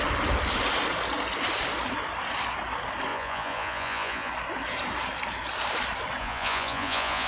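Footsteps rustling through dry marsh grass, soft and irregular, over a faint steady hiss of outdoor noise.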